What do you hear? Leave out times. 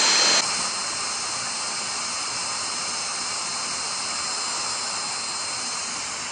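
Dyson cordless handheld vacuum cleaner running steadily with a high whine.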